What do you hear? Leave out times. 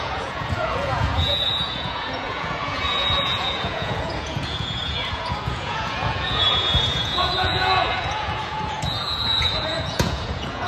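Indoor volleyball hall: a background of players' and spectators' voices, balls thudding, and many short high squeaks of athletic shoes on the hardwood court.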